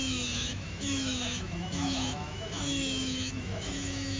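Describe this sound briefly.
Small electric grinding pen buzzing as its tip grinds the metal back plate of an iPhone 7 home button.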